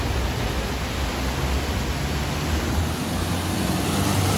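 Shallow river rushing over rocks, with the low rumble of a 4x4's engine as it drives through the water, growing a little stronger in the second half.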